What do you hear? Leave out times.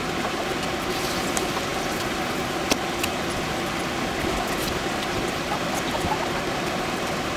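Boiling water in a large pot of soba noodles being stirred gives a steady rushing hiss.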